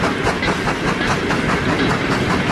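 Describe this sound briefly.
Steam locomotive hauling a goods train past.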